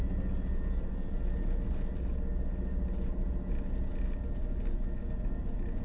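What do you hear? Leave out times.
Camper van driving on a snowy road, heard from a camera on the windscreen: a loud, steady low rumble of engine and road noise with a faint steady engine hum.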